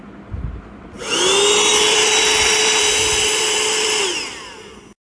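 Cordless stick vacuum cleaner switched on: its motor spins up with a rising whine, runs steadily with a high whine over a rush of air, then winds down with a falling whine near the end. A soft knock comes just before it starts.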